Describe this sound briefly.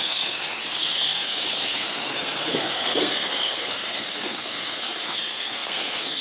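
Heavy construction machinery running steadily during asphalt removal on a bridge deck.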